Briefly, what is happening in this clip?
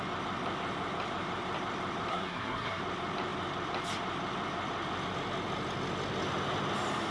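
Diesel-electric locomotive idling steadily, with a low engine note throughout.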